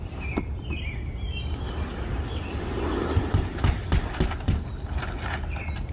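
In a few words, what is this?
hammer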